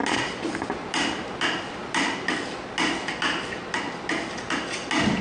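Ink knife working stiff bone black etching ink, mixed with Easy Wipe, back and forth across an inking slab in a steady rhythm of about two strokes a second. Each stroke is a sharp click with a short scraping tail. The ink is being worked to soften it and make it easier to handle.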